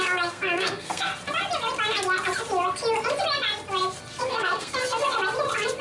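A quiet, high-pitched voice with no clear words, going on throughout.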